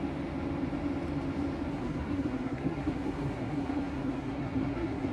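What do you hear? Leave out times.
Caterpillar 330D L hydraulic excavator's diesel engine running steadily under working load as the machine digs, swings and dumps.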